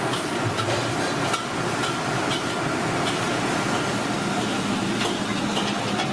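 Busy restaurant kitchen: a steady rushing background with irregular clinks and knocks of utensils and cookware.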